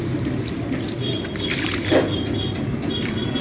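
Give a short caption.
Water pouring from a plastic jerrycan onto a steel tractor flywheel, splashing and trickling off it onto the ground.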